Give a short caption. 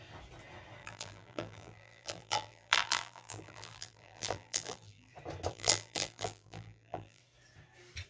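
Scattered light metallic clicks and clinks of canning lids: a magnetic lid wand lifting flat lids out of a pan of hot water, and the lids being set onto glass jars. A faint low hum runs underneath.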